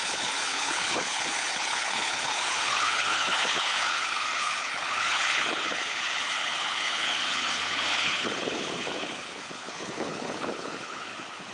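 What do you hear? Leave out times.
Diesel engine of a Coach USA highway coach running as the bus pulls away and accelerates.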